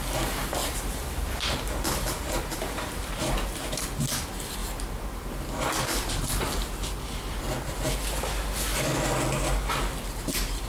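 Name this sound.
wood carving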